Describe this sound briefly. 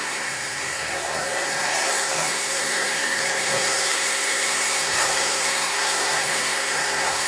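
Electric pet grooming clippers running with a steady motor hum that holds the same pitch throughout, trimming a small dog's face.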